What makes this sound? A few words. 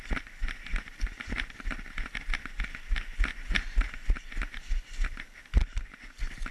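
footsteps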